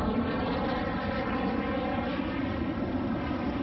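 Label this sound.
engine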